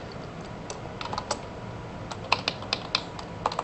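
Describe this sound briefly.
Typing on a computer keyboard: short, irregular bursts of keystrokes with pauses between them.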